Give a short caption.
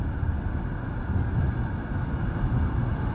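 Steady rumble of trams and road traffic.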